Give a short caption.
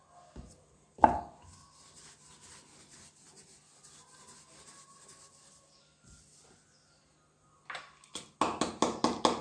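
Hands slapping and patting a lump of damp multani mitti (fuller's earth) clay against a board while shaping it into a bar.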